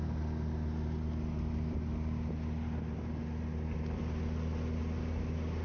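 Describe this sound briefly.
Engine of a 1988 Ford Thunderbird Turbo Coupe, a turbocharged four-cylinder, heard from inside the cabin as a steady drone while cruising.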